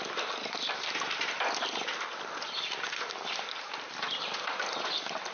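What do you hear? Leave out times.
Cat eating wet food from a plastic tub: a continuous run of small, irregular chewing clicks and smacks.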